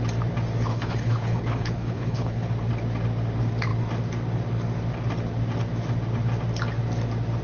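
A man chewing food and eating by hand from a plate, with faint scattered clicks, over a steady low hum.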